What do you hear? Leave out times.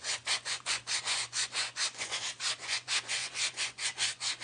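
Wet/dry sandpaper, wetted in water, rubbed quickly back and forth over a polymer clay doll's body.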